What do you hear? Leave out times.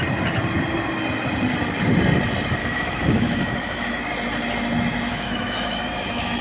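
JCB tracked excavator's diesel engine running steadily while its hydraulics swing the upper structure and boom.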